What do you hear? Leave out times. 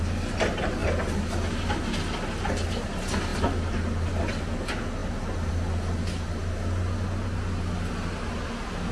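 Excavator's diesel engine running with a steady low drone that swells and eases as it works. Scattered metallic clanks and knocks come over it.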